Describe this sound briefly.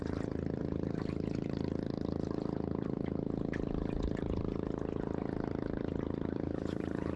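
Boat motor running steadily at an even pitch, a continuous engine hum.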